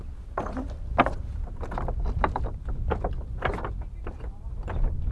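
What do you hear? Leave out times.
Footsteps on loose talus: boots crunching and knocking on rocks that clatter against each other underfoot, in an irregular run of sharp strikes. A steady low wind rumble lies under them.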